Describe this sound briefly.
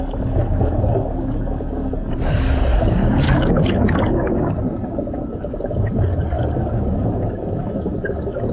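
Commercial diver's breathing heard underwater: rushing exhaust bubbles over a steady low rumble.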